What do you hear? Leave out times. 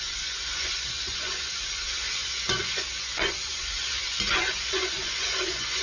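Diced beef steak with peppers, onions and garlic sizzling in a pan. A steady frying hiss runs throughout, with about ten sharp knocks and scrapes of a utensil against the pan as the mixture is stirred.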